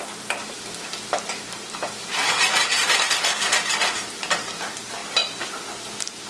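Chopped onion sizzling in butter and olive oil in a steel pot over medium heat while a wooden spoon stirs it, with scattered light clicks from the spoon. This is the soffritto being sweated until the onion turns transparent, before the rice goes in. The sizzle and stirring grow louder for a couple of seconds around the middle.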